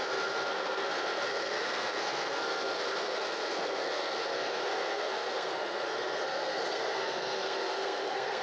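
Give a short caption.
Airbus Beluga XL's Rolls-Royce Trent 700 turbofan engines running at low taxi power: a steady jet rush with a thin, steady whine on a few high notes.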